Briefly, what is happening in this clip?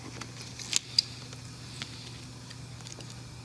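Handling noise on the recording phone: a dense run of rubbing clicks and knocks.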